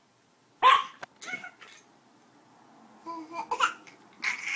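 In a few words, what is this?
dog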